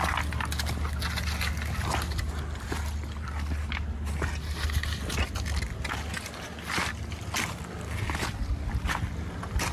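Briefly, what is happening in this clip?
Footsteps and a dog's paws crunching on lakeshore pebbles: irregular clicks and scrapes of stone on stone, over a steady low hum.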